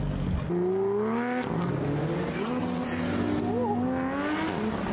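Car engine accelerating hard, its pitch climbing, dropping at a gear change about one and a half seconds in, then climbing again.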